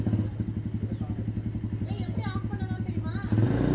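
Small quad ATV engine idling with a fast, even putter; it gets louder near the end.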